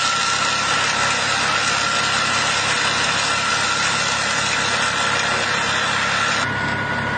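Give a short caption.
Tractor running with a rear-mounted Bechamatic vine suckering machine working, its side rotors spinning with a steady high whine over a loud rushing noise.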